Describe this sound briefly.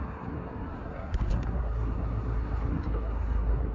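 Steady low outdoor rumble.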